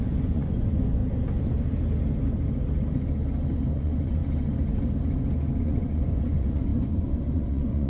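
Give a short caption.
Light aircraft's piston engine and propeller running steadily at low power, heard inside the cockpit as the microlight taxis.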